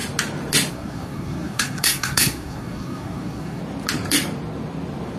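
A hand-held gas lighter clicked over and over in short runs of two to four, without catching, because the lighter is out of gas.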